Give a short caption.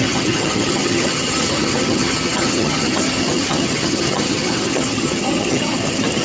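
Hand-cranked arm ergometers running, a steady rushing noise with a few light irregular clicks, while people talk in the background.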